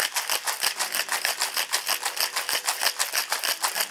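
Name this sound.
cocktail shaker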